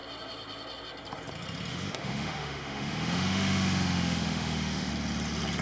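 ZAZ-968M Zaporozhets's rear-mounted, air-cooled V4 engine pulling the car across rough, snowy ground. It grows louder from about two seconds in, then runs steadily under load.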